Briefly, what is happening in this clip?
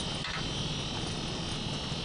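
Steady hiss of a running portable propane heater.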